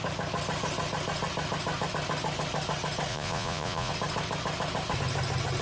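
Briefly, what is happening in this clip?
Single-cylinder Lister stationary diesel engine running steadily with a regular beat, belt-driving a borehole pump head.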